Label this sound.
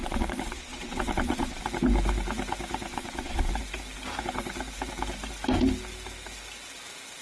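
rustling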